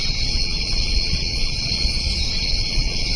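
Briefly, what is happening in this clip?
Crickets chirping in a steady night-time chorus, with short higher-pitched trills now and then.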